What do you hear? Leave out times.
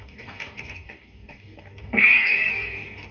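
Small clicks and rattles of electrical wires and hand tools being handled while a box is spliced.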